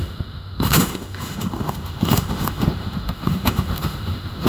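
Knives and a sharpening steel being packed back into a fabric tool bag: a sharp knock about a second in, then smaller irregular knocks and fabric rustling.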